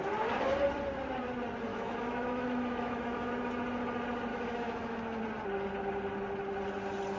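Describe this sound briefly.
Dry fertilizer spreader and its drive running.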